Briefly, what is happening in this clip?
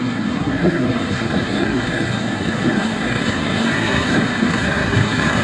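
A towed ATV flail mower running.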